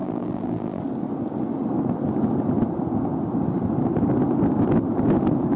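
Volcán de Fuego erupting: a loud, steady rushing roar as the ash column vents, easing a little and then swelling again in the second half.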